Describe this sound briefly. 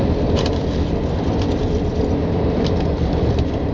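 Ferrovie Nord commuter train running at speed, heard from inside the carriage: a steady rumble of wheels on the rails.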